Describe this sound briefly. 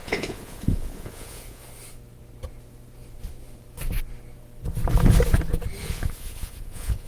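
Handling noises of someone moving about in a small room.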